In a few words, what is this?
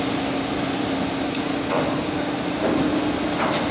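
machinery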